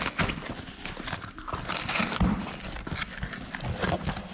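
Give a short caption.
Cardboard box being opened by hand: the packing tape tears free and the cardboard flaps rustle and crinkle as they are pulled back.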